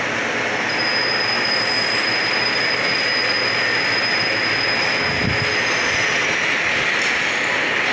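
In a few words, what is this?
machinery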